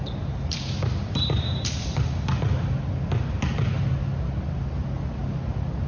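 A volleyball bouncing on a hardwood gym floor about ten times between roughly a half and three and a half seconds in, with a couple of short sneaker squeaks. A steady low hum runs under it.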